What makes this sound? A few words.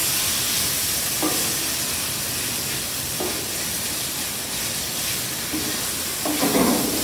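stir-fry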